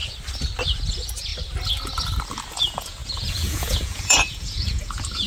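Outdoor ambience of wind rumbling on the microphone and repeated short, high chirps, while tea is served into glass cups from a porcelain teapot; a single sharp clink of glassware about four seconds in is the loudest sound.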